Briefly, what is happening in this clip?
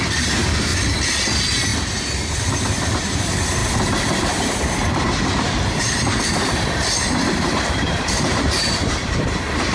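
Freight train's hopper cars rolling past close by, steel wheels clacking over the rail joints.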